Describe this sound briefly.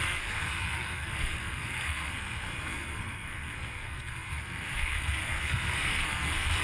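Wind buffeting a helmet-mounted camera's microphone and tyres rolling over dirt and gravel as a mountain bike descends at speed; the rush swells and eases with the terrain.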